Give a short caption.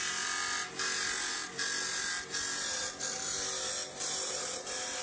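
Abrasive chop saw with a fibre-reinforced cut-off wheel grinding through a steel channel, the motor whining steadily under load.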